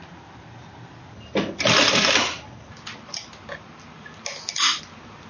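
Industrial sewing machine running a short burst of stitching, about a second long, starting about one and a half seconds in, over a steady low hum. Near the end come two quick snips of scissors.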